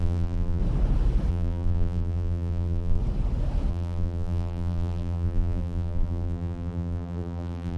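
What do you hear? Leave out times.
Steady wind rumble on the microphone aboard a moving boat, with water rushing along the hull.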